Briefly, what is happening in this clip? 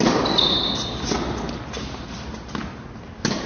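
Tennis rally on an indoor hard court: several sharp strikes of racket strings on a tennis ball and ball bounces, each echoing briefly in the hall.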